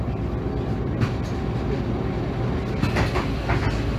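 Heuliez GX217 CNG city bus's engine running with a steady low hum, heard from inside the passenger cabin.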